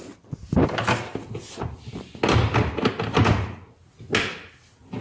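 Knocks and clunks of a kitchen cabinet door being handled and fitted back onto the carcass on its new self-closing hinges. The sharpest knock comes about a second in, with a cluster of knocks and rattles a couple of seconds later and another knock near the end.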